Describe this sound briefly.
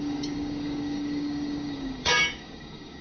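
A forge's air blower hums steadily.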